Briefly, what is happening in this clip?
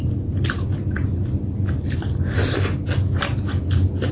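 Close-up chewing of soft steamed momo dumplings, with frequent wet mouth clicks and smacks, over a steady low hum.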